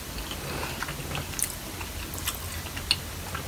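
A person chewing food with faint, soft mouth clicks scattered through, and one sharper click near the end.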